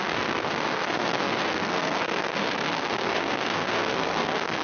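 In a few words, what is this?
noise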